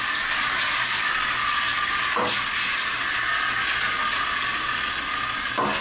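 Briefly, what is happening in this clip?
Wind-up clockwork toy boat running in bathwater.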